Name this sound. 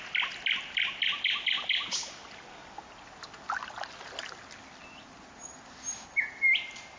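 songbird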